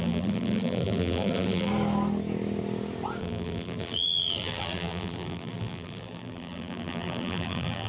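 Roadside traffic passing close: vehicle engines swell as one goes by about one and a half seconds in. About four seconds in comes a brief high-pitched squeal, the loudest sound. After it, a steady hum of traffic.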